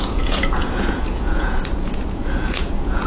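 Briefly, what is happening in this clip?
Hands pulling apart a large soy-marinated crab: the shell and legs crack and snap in scattered sharp clicks.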